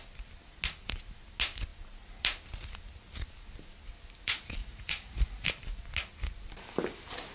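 Knuckles and finger joints being cracked by hand close to the microphone: a series of about eight sharp, separate pops at uneven intervals.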